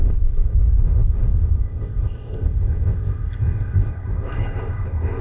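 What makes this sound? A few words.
traffic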